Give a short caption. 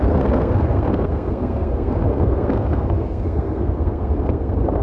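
Wind rushing over the microphone of a moving vehicle, with road and running noise underneath.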